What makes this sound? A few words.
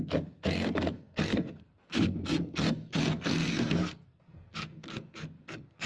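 power drill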